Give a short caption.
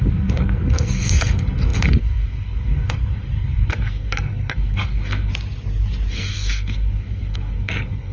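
Paper being handled on a notebook page: scattered clicks, taps and brief rustles as decorative paper strips are laid and pressed down.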